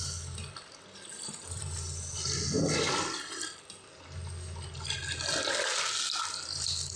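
Milk pouring in a thin stream into a metal pot of rice, splashing in two spells, about two and a half seconds in and again from about five seconds, with a few sharp drips near the end.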